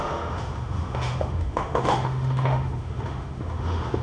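Plastic sport-bike bodywork being handled and worked loose: a scatter of light clicks and knocks over a faint steady low hum.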